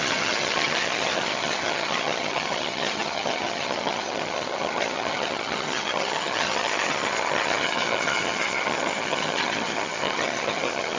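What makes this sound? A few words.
train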